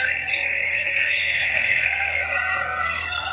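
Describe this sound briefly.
Sonalika DI-50 RX tractor with a rotary tiller running at a distance, fainter as it pulls away, under a steady high-pitched chorus that carries most of the sound.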